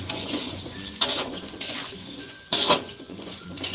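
Perforated metal spatula scraping and knocking against a wok while stir-frying in sauce, with a light sizzle underneath. It is a series of strokes, the two loudest about a second in and just under three seconds in.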